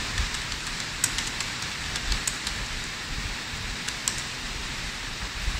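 Typing on a laptop keyboard: irregular key clicks as lines of code are entered, over a low background rumble.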